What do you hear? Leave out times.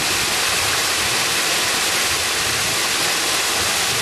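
Artificial waterfall pouring over rocks into a pool: a loud, steady rush of falling and splashing water.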